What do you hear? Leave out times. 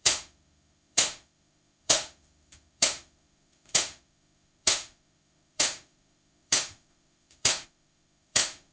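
Single water drops falling from a faucet onto a plastic bag, each landing as a sharp tap.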